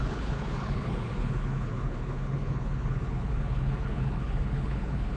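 Steady low drone of the car ferry Lavender's machinery, its engines and funnel exhaust, on the open top deck, with several steady humming tones over an even rush of air.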